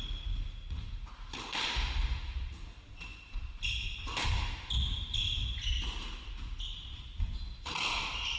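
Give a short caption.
Squash rally.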